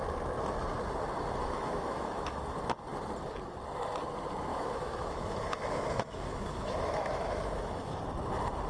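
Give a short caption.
Skateboard wheels rolling on concrete and paving stones, broken several times by sharp wooden clacks of the board popping and landing tricks.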